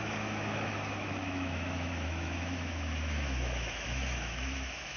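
WWII-era military jeep engine labouring as the jeep drives through a muddy water crossing, its note wavering, with water sloshing around the wheels. About three and a half seconds in the engine note drops lower and heavier, then falls away near the end.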